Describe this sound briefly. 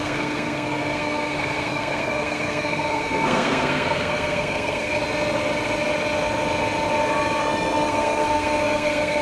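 3D fence mesh welding and bending machine running with a steady machine hum made of several held tones.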